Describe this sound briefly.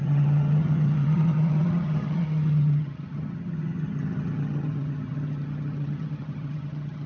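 A car driving slowly.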